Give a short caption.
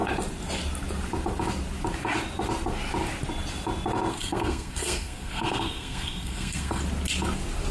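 Eating rice by hand off a banana leaf: wet chewing and lip-smacking, with fingers squishing and scraping food across the leaf, in irregular short smacks and clicks.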